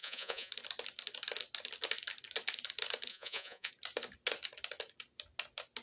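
Typing on a computer keyboard: a quick, irregular run of keystroke clicks that thins out to a few single keystrokes near the end.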